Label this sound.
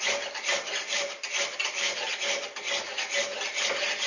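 metal file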